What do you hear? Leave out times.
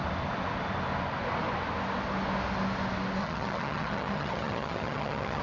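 Steady noise of heavy traffic on the Brooklyn-Queens Expressway overhead.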